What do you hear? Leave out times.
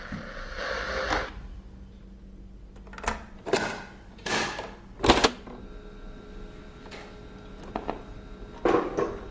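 Separate mechanical clicks and clunks from a portable cassette player being handled and its buttons pressed, about a dozen spread unevenly.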